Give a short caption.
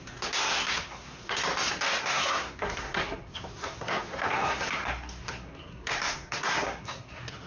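Thin white reflector sheet of a TV's LED backlight panel being peeled slowly up, the tape holding it down pulling loose with sharp crackling and the sheet crinkling, in runs with short pauses between.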